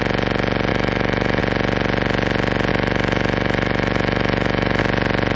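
A loud, steady buzz with a fast, even pulse and many evenly spaced overtones, heard on the soundtrack of a silent film transfer rather than coming from the scene.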